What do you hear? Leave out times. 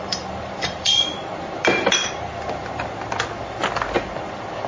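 Water splashing and dripping, with many small clinks, taps and brief high pings of glass and brushes being handled while painting gear is cleaned.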